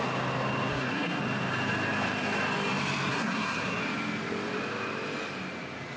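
A vehicle passing by: a steady rushing noise that grows to its loudest about two to three seconds in, then slowly fades away.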